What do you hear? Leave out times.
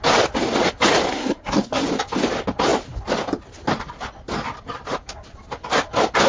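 Steel notched trowel scraping and combing cement tile adhesive across a concrete floor in quick repeated strokes, with short pauses between runs.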